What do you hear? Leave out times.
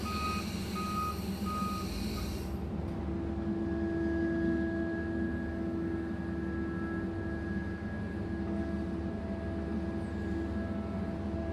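Steady machinery drone of a Mantsinen 95 port material handler slewing its clamshell grab.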